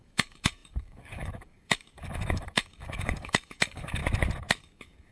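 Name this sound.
paintball marker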